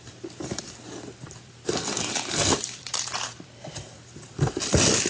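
Wrapped chocolates and the paper inside a chocolate box crinkling and rustling as they are handled. It comes in two spells, the louder one near the end.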